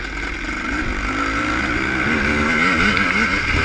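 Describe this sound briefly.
ČZ two-stroke motocross motorcycle at race pace, heard from on board, its engine revving up and falling back through the gears.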